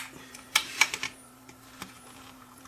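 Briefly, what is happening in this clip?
A screwdriver and fingers prying at the plastic clips of a smoke detector to free its circuit board: irregular small clicks, scrapes and sharper snaps of metal and plastic, with a few louder clicks at uneven intervals.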